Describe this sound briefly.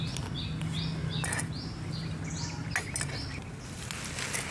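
Cleaver chopping spring onions on a thick wooden chopping block.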